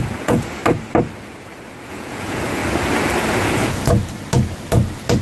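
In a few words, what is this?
hammer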